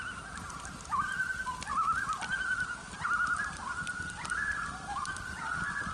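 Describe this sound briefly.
A flock of geese honking: many short calls overlapping almost without a break.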